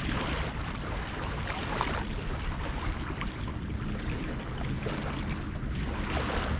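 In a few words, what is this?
wind and waves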